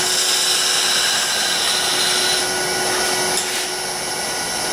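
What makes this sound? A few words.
wood lathe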